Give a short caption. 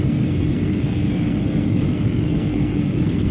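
Steady cabin noise of a jet airliner in flight: the even rush of engines and airflow, with a steady low hum running through it.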